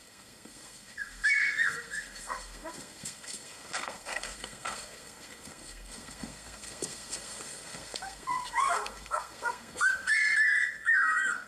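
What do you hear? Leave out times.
Young puppies squealing and yelping in short, high-pitched cries.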